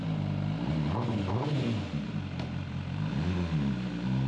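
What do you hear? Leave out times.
MV Agusta Brutale 1000 RR's 998 cc inline-four, cold on its first start, idling steadily.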